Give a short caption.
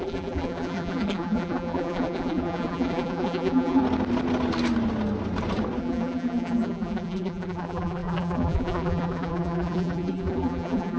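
BMW E36 328i's straight-six engine with a Remus cat-back exhaust, heard from inside the cabin at full track pace.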